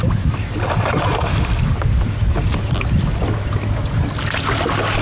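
Steady low rumble of wind and water around a bass boat on open water, with scattered light clicks and knocks while a fish is reeled in.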